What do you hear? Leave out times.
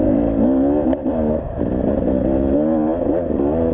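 Enduro dirt-bike engine running under constantly changing throttle, its pitch rising and falling in short surges.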